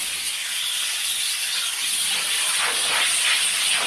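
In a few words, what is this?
air blow gun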